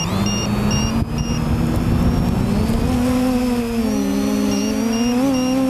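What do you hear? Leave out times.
TBS Discovery quadcopter's brushless motors and propellers, heard through its onboard GoPro: a steady low hum while it sits on the grass.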